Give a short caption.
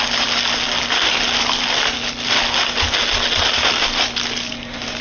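Crinkling and rustling with scattered clicks, like packaging being handled, over a steady low hum.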